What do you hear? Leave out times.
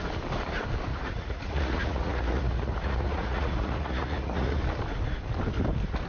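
Mountain bike descending a dirt forest singletrack at speed: wind rushing over the microphone and a steady low rumble of tyres on the trail, with scattered sharp knocks and rattles from the bike over bumps.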